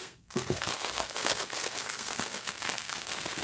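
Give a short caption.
Clear plastic packaging crinkling and rustling as it is wrestled off a rolled diamond-painting canvas, in near-continuous handling with a few short pauses.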